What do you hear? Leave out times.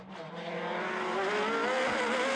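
Racing car engine at high revs on a hillclimb run.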